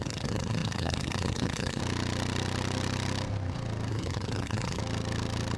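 Motorcycle engine running steadily while being ridden. The note dips briefly and picks up again about three and a half seconds in.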